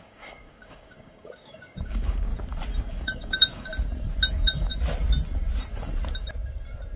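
Small livestock bells clinking in quick, irregular strikes for a few seconds, stopping near the end. Under them is a low rumble that starts about one and a half seconds in.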